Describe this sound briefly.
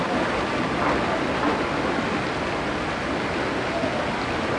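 Steady rushing of running water from the enclosure's stream or waterfall.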